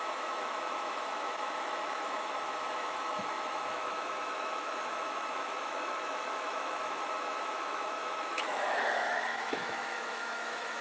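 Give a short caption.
Heat gun running steadily, an even blowing rush with a steady whine over it, while shrinking heat-shrink tubing over crimped wire connectors.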